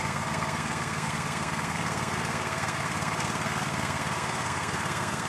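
A Merry Tiller walk-behind garden tiller's small gasoline engine running steadily as the machine tills garden soil.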